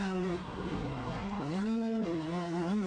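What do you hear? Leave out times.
Yamaha YZ125 two-stroke motocross engine heard from on the bike, revving up and down in pitch as the throttle is worked.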